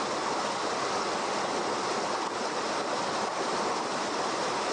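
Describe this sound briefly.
Mountain river swollen by heavy rain, its water rushing loudly and steadily.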